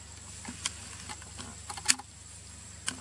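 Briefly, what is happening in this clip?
Dry leaf litter and twigs crackling in a few sharp snaps as macaques move over the ground.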